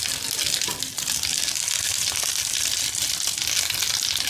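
Masala-coated Indian mackerel (ayala) pan-frying in shallow oil: a steady, dense crackle of sizzling, spitting oil.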